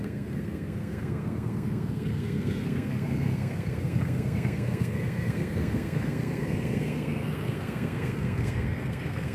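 A large engine running steadily, a low, even drone with no change in speed.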